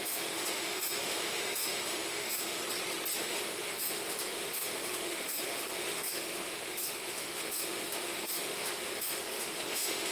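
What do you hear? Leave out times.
Automatic bandsaw-blade sharpening machine running.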